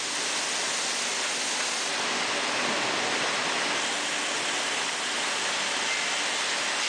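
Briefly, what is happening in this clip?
Steady mechanical noise of an automated cheese-mould stacking line running.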